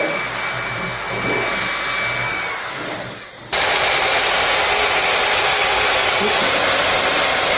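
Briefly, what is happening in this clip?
Cordless stick vacuum cleaner running with a steady high whine.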